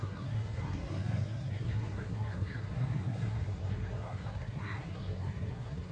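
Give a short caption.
Demolition derby cars' engines running together with a deep, steady rumble.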